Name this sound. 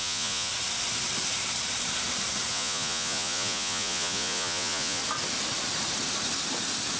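steam locomotive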